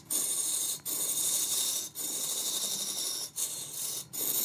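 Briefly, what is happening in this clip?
Wood lathe turning, with a cutting tool scraping shavings off the spinning wood: a steady, high hiss.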